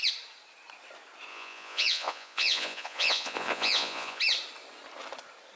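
A chipmunk calling: about seven sharp, high chirps, each dropping quickly in pitch, coming a little over half a second apart in the middle of the stretch.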